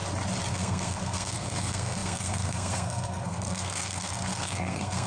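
Plastic packaging rustling and crinkling as hands dig through a torn poly mailer bag and lift out an item sealed in a clear plastic bag; the crinkling is busiest about four seconds in.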